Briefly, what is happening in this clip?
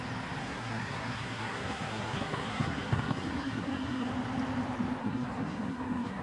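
Steady background traffic noise.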